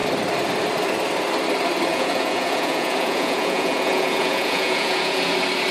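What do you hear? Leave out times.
Mariner 2 hp single-cylinder two-stroke outboard motor running steadily just after starting, its propeller churning water in a test tank.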